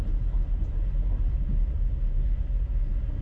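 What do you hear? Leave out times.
A moving passenger train running: a steady, loud low rumble with scattered knocks and rattles.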